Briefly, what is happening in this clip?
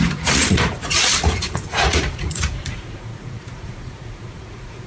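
A dog sniffing and nosing at a backpack while hunting a mouse.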